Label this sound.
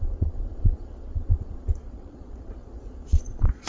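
hand handling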